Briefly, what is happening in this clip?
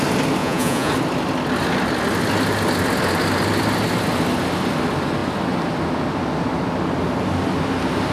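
Heavy tanker truck with trailer driving past, its diesel engine a steady low hum under loud road and air noise.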